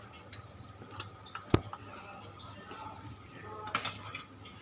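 Light clicks and taps of a steel spoon against a steel bowl as malpuas are pressed down into sugar syrup, with one sharper click about two seconds in.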